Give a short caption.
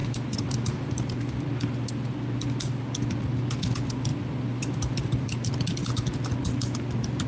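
Typing on a computer keyboard: faint, quick, irregular key clicks over a low steady hum.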